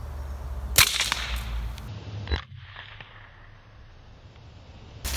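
A single suppressed .22 LR shot from a Ruger pistol fitted with a SureFire suppressor: one sharp crack about a second in, much quieter than an unsuppressed gunshot.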